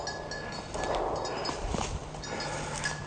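Footsteps through dry forest undergrowth, with faint rustling and crackling of leaves and brush.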